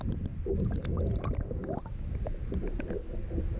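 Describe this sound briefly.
Stream current heard from underwater.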